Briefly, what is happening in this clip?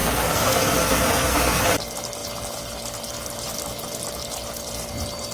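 Braised half-dried pollock simmering in its red sauce in a pot on a gas stove.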